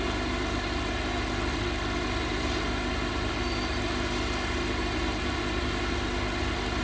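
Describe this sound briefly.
A steady, unchanging buzzing hum with hiss underneath, like a machine or electrical drone.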